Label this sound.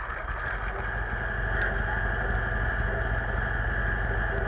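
tractor engine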